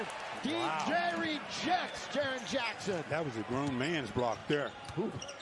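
NBA game broadcast audio playing at low level: a play-by-play commentator talking over the arena sound of play, with a basketball being dribbled.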